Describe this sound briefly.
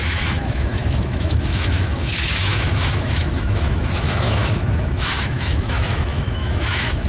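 Dry, gritty molded block crumbling in bare hands.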